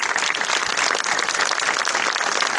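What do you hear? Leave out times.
An audience clapping steadily.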